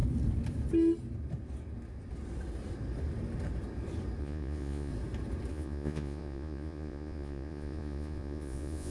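Steady low rumble of engine and road noise inside a moving car, with a short car-horn toot about half a second in.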